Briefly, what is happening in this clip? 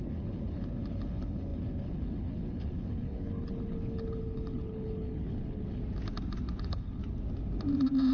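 Cabin noise aboard an Airbus A320neo.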